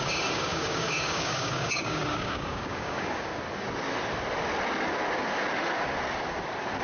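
MBTA commuter rail train passing close by at speed: a loud, steady rush of wheels on rail and moving air as the bilevel coaches go by. A bell rings a few evenly spaced strokes during the first two seconds.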